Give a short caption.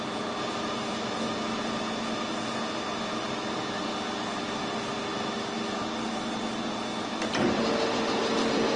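Metal lathe running with a turning tool taking a 30 thou cut along a Tufnol (fabric-reinforced phenolic) gear blank held between centres.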